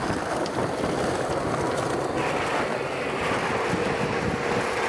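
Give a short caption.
Skateboard wheels rolling over rough concrete: a loud, steady rumble.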